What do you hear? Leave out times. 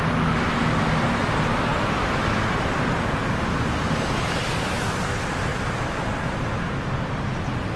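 Street traffic noise: engines running steadily, with several vehicles passing by one after another.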